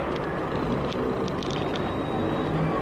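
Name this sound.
street noise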